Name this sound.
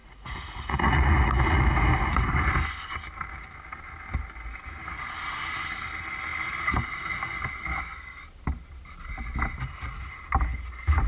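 drone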